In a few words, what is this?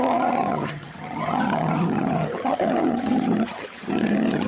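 lion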